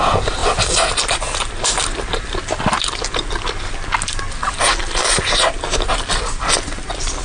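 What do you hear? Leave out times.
A person biting into and chewing steamed buns and dumplings, with many irregular wet smacking and clicking mouth sounds.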